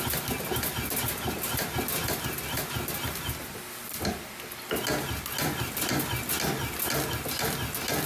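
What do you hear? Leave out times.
Baseball bat being rolled back and forth by hand between the rollers of a bat-rolling machine during a heat-roll break-in, a rhythmic run of rubbing strokes.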